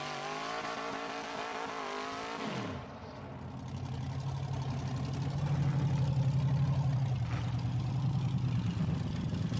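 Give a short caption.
Rock bouncer buggy's engine revving hard in repeated surges, its pitch climbing and dropping back again and again, with steadier stretches between, under load as the buggy claws up a steep dirt hill.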